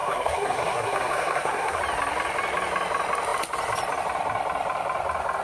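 A radio-controlled model dump truck running, with a steady engine-like drone whose pitch wavers up and down as the throttle changes. There is a brief click and a momentary drop in level about three and a half seconds in.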